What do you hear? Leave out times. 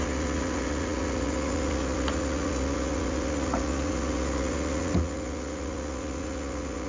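A steady machinery drone with several held low tones, with a few sharp clicks and taps over it now and then from the steel wire rope strands and metal spike being worked by hand in splicing.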